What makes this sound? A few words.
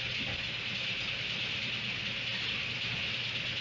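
hay feeder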